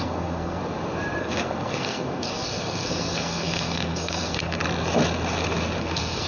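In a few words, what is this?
spray can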